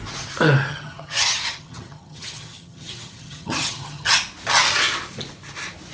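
A man's short falling whimper under a second in, then several short, noisy breaths through the mouth and nose: the sounds of someone struggling with the burning heat of very spicy Samyang noodles.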